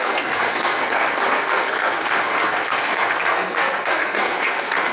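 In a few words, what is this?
applause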